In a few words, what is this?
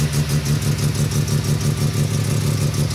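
car engine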